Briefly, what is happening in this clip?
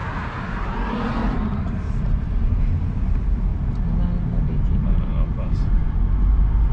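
Road and engine noise heard inside a moving car.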